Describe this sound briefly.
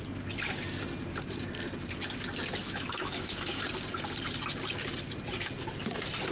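Small clicks and rattles of plastic squid jigs being handled, over water trickling and a steady low hum.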